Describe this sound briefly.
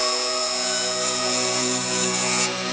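Turning gouge cutting the spinning ash segmented vase on a wood lathe: a steady shearing hiss of shavings over the lathe's running hum.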